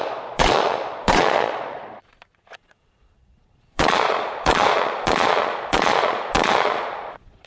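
Semi-automatic pistol fire: three shots about two-thirds of a second apart, a pause of a couple of seconds, then five more at the same pace and a quick pair near the end. Each sharp crack is followed by a long fading echo.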